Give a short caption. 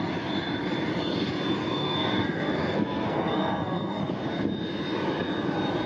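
Sikorsky S-64 Skycrane helicopter running on the ground: a steady rushing engine and rotor noise with a high turbine whine.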